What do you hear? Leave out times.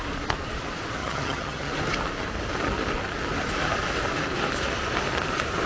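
Steady rain falling, an even hiss throughout.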